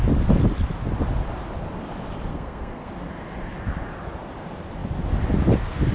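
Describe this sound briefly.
Gusty wind buffeting the microphone.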